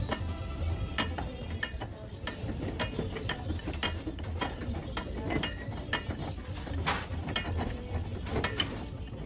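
Large aluminium pipe wrench working a brass union on copper pipe, its jaws clicking and clanking irregularly against the fitting as it is swung and reset to loosen the union, over a steady low hum.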